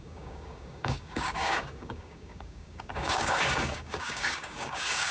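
Paper rustling as a book page is turned, the loudest swish about three seconds in, with a light knock at the start and brief rustles around a second in.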